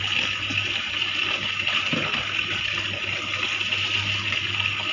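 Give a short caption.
Tap water running steadily from a wall faucet into a plastic basin, with a few brief splashes as water is scooped and poured from a plastic mug over clothes being washed by hand.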